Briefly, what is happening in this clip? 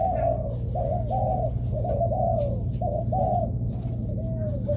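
Spotted doves cooing over and over, several birds calling at once so that the short coos overlap almost without a break.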